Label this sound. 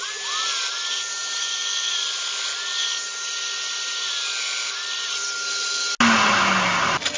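power tool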